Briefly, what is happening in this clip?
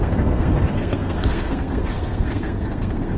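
Small fishing boat under way.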